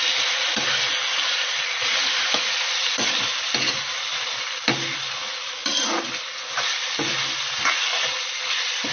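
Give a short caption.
Vegetables sizzling as they stir-fry in a hot wok, stirred with a spatula.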